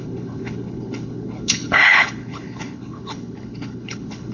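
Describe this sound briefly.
A person chewing a large, juicy hot pepper pod with the mouth full, giving many soft wet clicks.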